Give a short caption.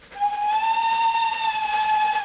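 BR Standard Class 9F 2-10-0 steam locomotive No. 92212 approaching.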